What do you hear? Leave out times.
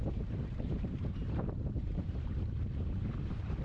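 Steady wind rumbling on the microphone, with water washing past as a Scruffie 16 wooden sailing dinghy moves under sail.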